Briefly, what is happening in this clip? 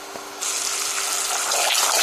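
Sugar-and-water syrup boiling hard in a stainless steel pot as it is stirred with a wooden spoon.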